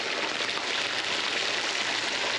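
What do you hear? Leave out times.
Breaded sand dab pieces frying in hot oil in a wok, a steady crackling sizzle.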